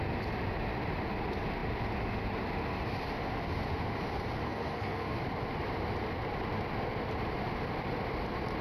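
Steady, loud rushing noise of a Shinkansen station platform beside a train standing at it, unchanging throughout.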